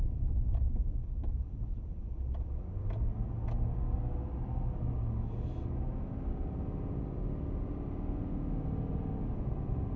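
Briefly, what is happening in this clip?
Pickup truck driving, heard from inside the cab: a steady low rumble of engine and road noise.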